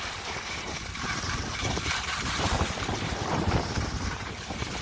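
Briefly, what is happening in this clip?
Skis sliding and scraping over spring snow with a steady hiss, under low wind buffeting on the microphone from skiing downhill.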